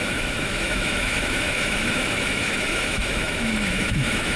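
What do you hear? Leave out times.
Sea kayak paddling through calm water: a few scattered paddle strokes, knocks against the hull and water sloshing over a steady hiss.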